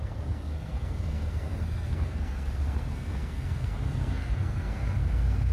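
City street ambience: a steady low rumble of passing road traffic, mixed with wind buffeting the microphone.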